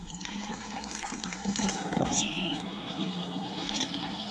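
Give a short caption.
Water trickling and lapping around a fishing kayak.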